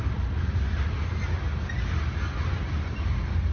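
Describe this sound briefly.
Tank cars of a freight oil train rolling past: a steady low rumble of steel wheels on rail.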